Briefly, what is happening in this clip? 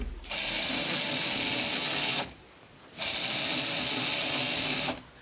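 A small programmable floor robot's gear motors whirring as it drives along its programmed path. The whirring comes in four stretches with short silent pauses between them, one for each step or turn it carries out in turn.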